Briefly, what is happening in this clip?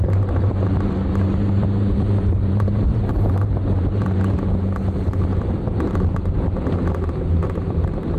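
Nissan Skyline DR30 RS Turbo's FJ20ET turbocharged 2.0-litre four-cylinder engine driving the car along.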